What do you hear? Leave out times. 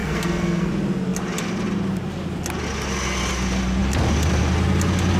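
Off-road rock-racing buggy engine running steadily.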